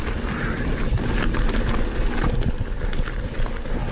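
Mountain bike riding down a gravel and small-stone trail: wind buffeting the camera microphone over the crunch and rattle of tyres and bike on stones, with a few sharp knocks as it hits rocks.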